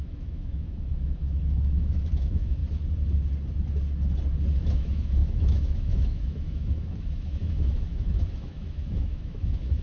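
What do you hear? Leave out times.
A car driving, with a steady low rumble of road and engine noise.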